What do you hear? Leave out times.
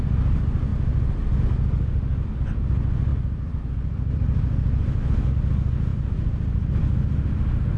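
Cruiser motorcycle's V-twin engine running steadily at cruising speed, with wind rush over the on-bike microphone.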